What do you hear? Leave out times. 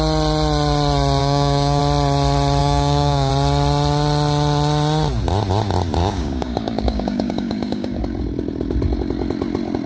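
Husqvarna 575 two-stroke chainsaw with a modified, opened-up muffler, held at full throttle in a cut through a pine log, its pitch steady and sagging slightly under load.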